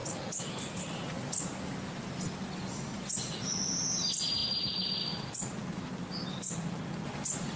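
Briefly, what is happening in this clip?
Birdsong.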